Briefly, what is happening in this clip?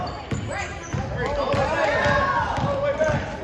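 A basketball bouncing on a hardwood gym floor as players dribble, with voices calling out echoing around the gymnasium.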